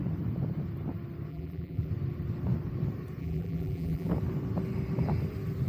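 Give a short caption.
Electric unicycle riding along an asphalt road: steady wind and tyre rumble with scattered short knocks, and a faint steady whine under it.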